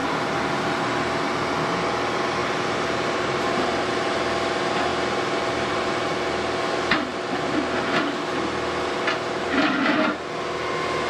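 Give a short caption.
Wheeled excavator tearing up old railway track with its grab: the machine runs under load while rails and sleepers scrape and grind.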